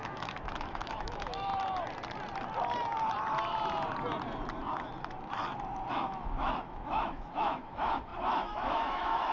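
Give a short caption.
A football team huddled together, many players shouting and hyping each other up in a loud group cry.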